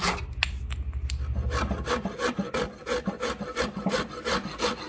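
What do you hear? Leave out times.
A hand rasp filed in quick back-and-forth strokes across a rosewood axe handle, making a loud scraping rasp with two short pauses.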